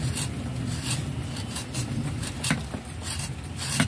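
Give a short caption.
A knife scraping shavings off a block of palm sugar into a mortar, in repeated short scraping strokes, unevenly spaced.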